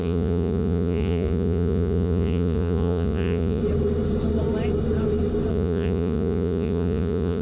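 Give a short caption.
Saab 340B's General Electric CT7 turboprop engines running steadily on the ground after startup, heard from inside the cabin as a loud, even droning hum.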